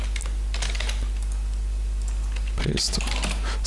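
Computer keyboard keys clicking in a few scattered presses, over a steady low electrical hum.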